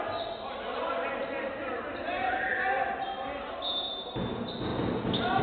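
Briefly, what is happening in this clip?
Basketball bouncing on a hardwood court amid players' voices in a sports hall.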